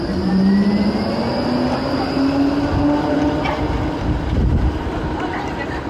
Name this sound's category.
Sound effects > Vehicles